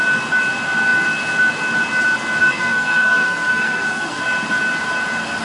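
Railroad grade crossing as a freight train clears it: a low rumble with a steady, high-pitched single tone over it.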